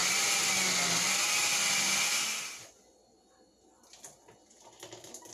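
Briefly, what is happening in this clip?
Countertop blender with a glass jar blending thick sweet potato pudding mixture: a short start, a brief stop.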